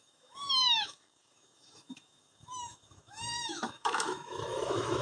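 A young bottle-fed kitten meowing three times: thin, high calls that rise and fall in pitch, the middle one short. A rougher, noisier stretch follows near the end.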